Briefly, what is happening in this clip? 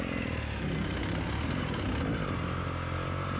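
Enduro dirt bike engines revving up and down under load on steep rocky climbs. The revs swing in repeated waves, quicker and deeper in the later part.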